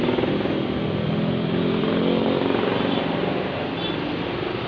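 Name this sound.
motorcycle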